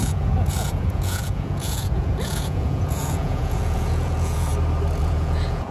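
Big-game fishing reel rasping in regular strokes, about one and a half a second, as a marlin is fought on the line, over the steady low rumble of the boat's engine, which drops away near the end.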